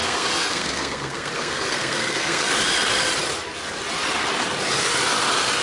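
1:10 electric RC drift car drifting on a concrete floor: a steady hiss of tyres sliding, with the electric motor's whine rising and falling as the throttle is worked.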